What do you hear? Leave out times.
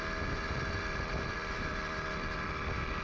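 Motorized bicycle's two-stroke engine, fed by a speed carburetor, running under load on a ride.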